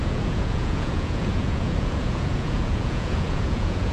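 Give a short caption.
Mountain river rushing in whitewater rapids over boulders below a waterfall: a steady, dense sound of churning water.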